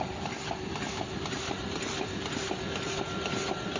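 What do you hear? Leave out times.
Automatic double-crimping paper bowl forming machine running: a steady mechanical hum with an even, rapid rhythm of clacks from its cycling forming mechanism.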